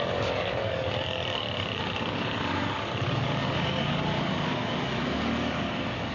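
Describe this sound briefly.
Street traffic.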